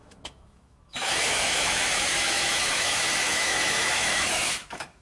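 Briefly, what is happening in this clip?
Reciprocating saw running in three cuts through the fender flare's bracket pieces.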